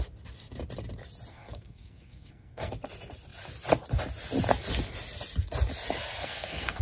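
Hands rubbing and sliding paper envelope pages over a tabletop. A few light taps at first, then steadier paper rustling and scraping from about two and a half seconds in.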